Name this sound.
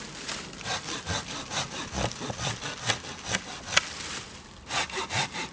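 hand saw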